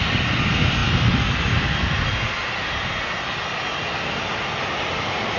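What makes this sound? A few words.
airplane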